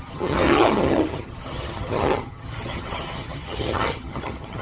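A zipper on a black equipment case being pulled, with the case's fabric rubbing, in three short runs; the first, near the start, is the longest and loudest.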